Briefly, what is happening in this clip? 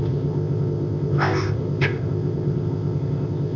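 Steady low electrical hum from equipment running under heavy load.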